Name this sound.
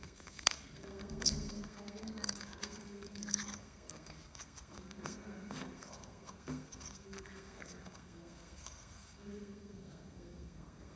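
plastic bag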